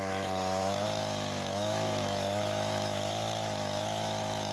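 Two-stroke petrol chainsaw running at full throttle while cutting through a log, its engine note wavering slightly as the chain bites into the wood.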